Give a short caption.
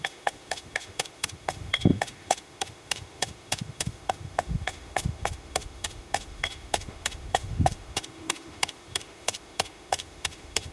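Stone pestle knocking in a stone mortar while pounding salt and chilli.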